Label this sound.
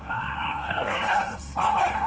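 dog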